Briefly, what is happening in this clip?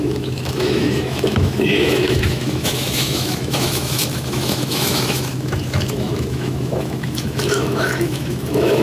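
Close-miked chewing and biting of fried onion rings and a grilled roast beef and cheese sandwich, with scattered short crunches.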